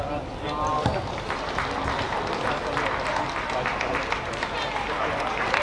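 A racket strikes a shuttlecock at the start and a voice gives a short shout about half a second in, then hall spectators applaud the end of the badminton rally, a dense patter of clapping.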